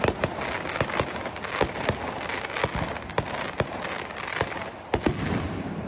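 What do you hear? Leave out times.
Consumer aerial fireworks going off in a rapid series of sharp bangs over a continuous crackle.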